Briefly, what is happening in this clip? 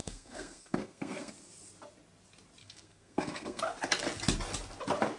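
Cardboard packaging rustling and scraping as a vacuum cleaner's hose is pulled out of its box. Scattered light knocks and clicks follow as the plastic hose is handled against the vacuum body.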